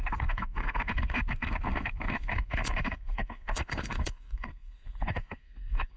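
Footsteps crunching through dry fallen leaves and undergrowth, with close rustling of clothing and gear, for about the first three seconds. Three sharp cracks follow about three to four and a half seconds in, then lighter, scattered steps and rustles.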